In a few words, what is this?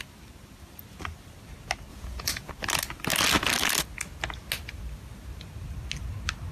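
plastic packet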